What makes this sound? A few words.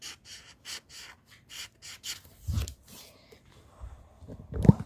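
marker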